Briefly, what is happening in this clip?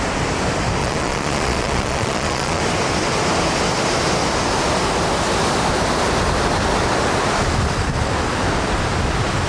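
Steady rush of ocean surf breaking, mixed with wind buffeting the microphone.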